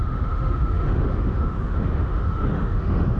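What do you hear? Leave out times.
Wind buffeting the microphone during a fast downhill ride: a loud, steady low rumble that does not let up, with a thin high whine running steadily underneath.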